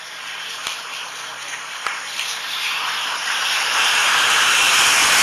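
General Electric diesel locomotive pulling a passenger train approaches and passes close by. The engine and wheel noise builds steadily and is loudest from about four seconds in, as the locomotive goes by.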